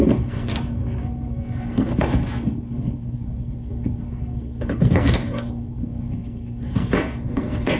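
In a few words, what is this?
knife chopping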